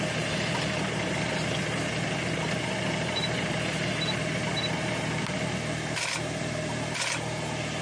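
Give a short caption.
Steady hum of an idling vehicle engine.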